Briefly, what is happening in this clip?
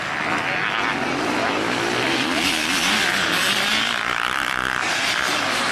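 Several enduro dirt-bike engines revving as riders climb a hillside track, the buzz swelling and fading as each bike passes in turn.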